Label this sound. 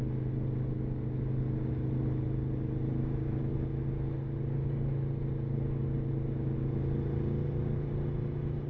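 motorcycle engine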